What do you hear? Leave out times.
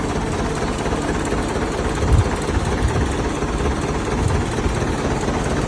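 Ford 6600 tractor's diesel engine idling steadily, with a knocking diesel beat.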